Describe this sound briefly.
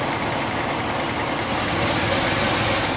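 A large main-line diesel locomotive running along the track and drawing away, with a steady engine hum and rail noise.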